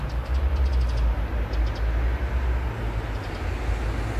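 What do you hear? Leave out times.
Motor vehicle running with a low, steady rumble.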